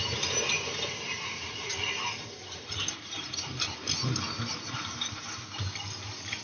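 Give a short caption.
Imaginarium Power Rails battery-powered toy train engine running along plastic track.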